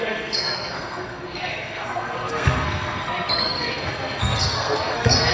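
A basketball bouncing on a hardwood gym floor, a few low thumps from about halfway in, with brief high sneaker squeaks and voices echoing around a large gym.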